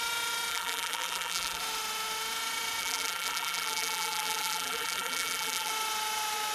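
Handheld electric drill running steadily as it bores a hole into the base of a Christmas tree trunk. Its whine sags slightly in pitch, then winds down and stops a little before the end.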